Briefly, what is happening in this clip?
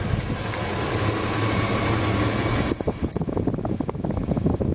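Chevrolet 2500HD pickup's V8 engine idling steadily, heard up close in the open engine bay with the serpentine belt and pulleys turning.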